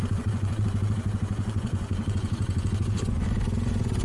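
Motorcycle engine running with a loud, fast, even exhaust beat; the note shifts slightly about three seconds in.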